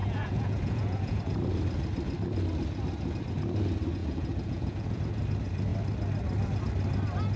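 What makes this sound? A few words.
motorcycle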